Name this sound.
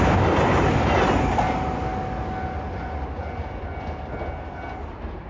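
level crossing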